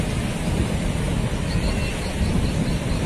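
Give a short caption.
Bono tidal bore surging upriver: a steady rush of churning, breaking muddy water.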